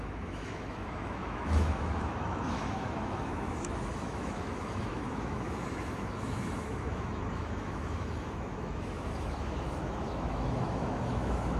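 Steady low rumble of distant city traffic, with one brief low thump about two seconds in.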